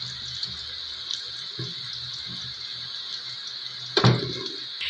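Sliced onions sizzling steadily in hot oil in a pot as they brown, with a single knock about four seconds in.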